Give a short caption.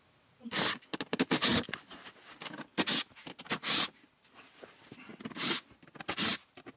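Cordless drill/driver running in about a dozen short bursts, spinning out the Torx screws that hold a plastic underbody panel.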